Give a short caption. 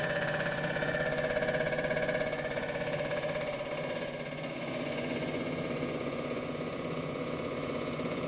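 Common rail injector test bench running: its electric drive spins the CP1 high-pressure pump with a steady mechanical hum while the Bosch 0445116022 injector is fired during an automatic test.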